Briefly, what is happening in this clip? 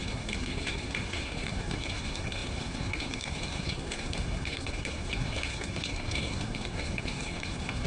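Underwater ambience picked up by a GoPro in its waterproof housing: a steady hiss full of small crackles and clicks.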